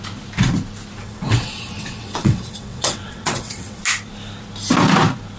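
Clicks and knocks of tools and a wooden branch being handled on a workbench, as a folding pruning saw and a wooden-handled tool are picked up and put down; about six short knocks, with a louder, longer scrape a little before the end.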